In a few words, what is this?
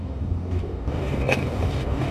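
parts handling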